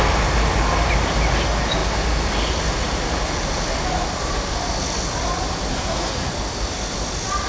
Dachang Rd., Pingzhen Dist. - Under the railroad tracks
Under the railroad tracks, The train runs through, traffic sound, Dog and bird sounds, Cicada cry
Zoom h2n MS+XY
Taoyuan City, Taiwan, 4 August 2017